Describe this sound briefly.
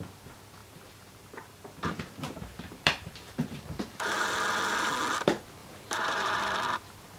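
A cat hissing in several abrupt bursts.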